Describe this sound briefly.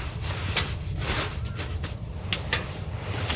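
Nylon shell of a down sleeping bag rustling and crackling as it is pulled out of its stuff sack and spread out by hand.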